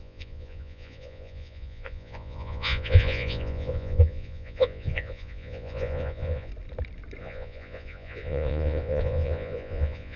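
Muffled water sounds heard through a GoPro's waterproof housing held underwater: a low rumble of water moving and bubbling, with a brief hiss about two and a half seconds in and two sharp thumps soon after.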